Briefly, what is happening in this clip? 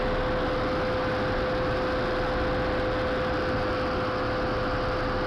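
Snowcat grooming machine running steadily under load as it climbs, its engine and drive loud from the cab with a constant high hum over the rumble.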